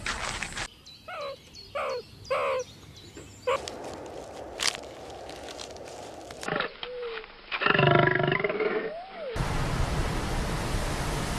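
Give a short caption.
A string of separate wild animal calls cut together. It opens with the high, pitched chirping calls of cheetahs.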